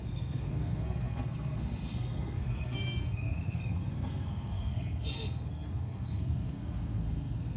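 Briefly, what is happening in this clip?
Steady low rumble of street traffic.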